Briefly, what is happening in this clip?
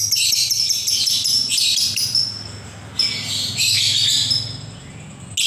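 Lovebird chattering in repeated shrill, rapid bursts, the 'ngekek' chatter that lovebird keepers train for.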